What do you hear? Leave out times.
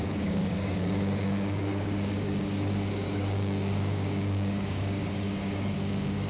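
Heavy diesel engines of Øveraasen airport snow-clearing trucks running steadily under load as they pass, with a constant low drone and a high hiss of snow being swept and blown.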